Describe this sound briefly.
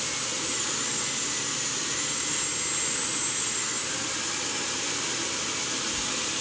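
Dyson Cinetic Big Ball canister vacuum running at full suction with a high, slightly wavering motor whine, its turbo floor head with nylon and carbon-fibre bristles pushed over carpet.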